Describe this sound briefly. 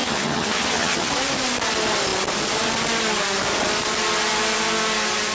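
Hexcopter's electric motors and propellers whirring loudly, heard close up from the craft's own camera, the pitch wavering and gliding up and down as the throttle changes.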